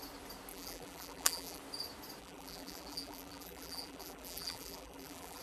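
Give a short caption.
Insect chirping, short high chirps repeating irregularly over a faint steady hum.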